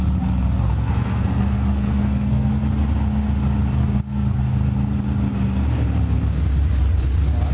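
Lifted mud truck's engine running at steady revs as it crawls through deep mud, with a brief dropout a little past halfway.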